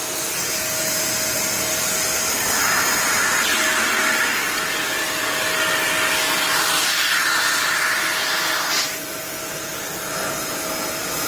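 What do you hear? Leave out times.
Eureka Mighty Mite canister vacuum running with a steady motor whine. Its pitch wavers briefly a couple of times as a hand covers and uncovers the wand opening.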